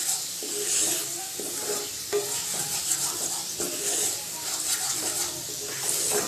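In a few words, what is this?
frying pan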